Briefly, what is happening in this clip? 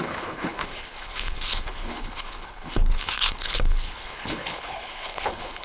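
Lumber being handled on a plywood work surface: boards knocking and scraping.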